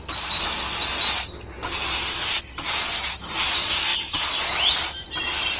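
A bristle paintbrush spreading lacquer over a darkened wooden tabletop: a rasping brush on wood in about six strokes of roughly a second each, with short breaks between them. Birds chirp faintly in the background.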